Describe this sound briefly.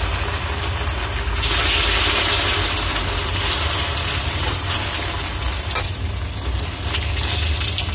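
Kuey teow noodles mixed with egg sizzling and frying in hot oil in a steel wok. The sizzle surges as the noodles go into the oil.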